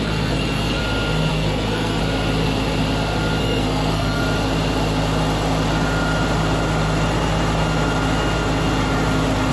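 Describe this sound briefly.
LS XR3135 compact tractor's diesel engine running steadily as its front loader works, with a thin high whine over the engine note.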